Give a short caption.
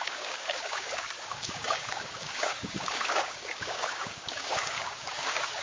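Water splashing and lapping, a steady run of small irregular splashes.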